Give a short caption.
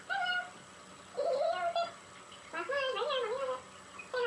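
A dog whining: about six short, high-pitched whines, some rising or falling.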